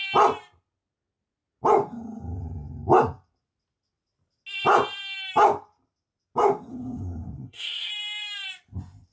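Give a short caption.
Recorded dog sounds playing through a laptop speaker: separate barks and high whining, yelping calls with abrupt silent gaps between them.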